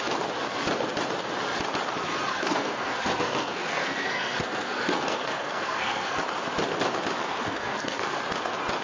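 Fireworks display: a dense, continuous barrage of bangs and crackling pops from aerial shells and crackle effects, with a couple of short whistles about three and a half and five and a half seconds in. It cuts off suddenly at the end.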